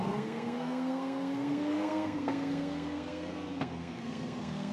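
A demolition derby car's engine revving hard, its pitch climbing over about two seconds, then held and easing off a little. Two faint knocks sound about two and a half and four seconds in.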